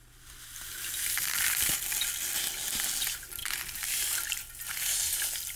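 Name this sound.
floral foam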